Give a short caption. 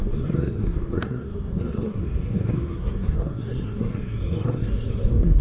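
Orange tabby cat purring steadily while being stroked on the head and cheek, close to the microphone.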